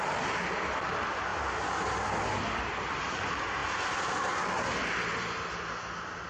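Boeing 757-200 jet engines on final approach, a steady rushing noise with a faint low hum underneath, easing off a little over the last few seconds.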